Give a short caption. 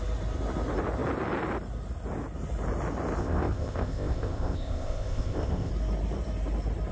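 Diesel-electric locomotives running light and rolling slowly past at close range, engines rumbling deeply. Thin wheel squeal and occasional knocks from wheels over the rails ride on top.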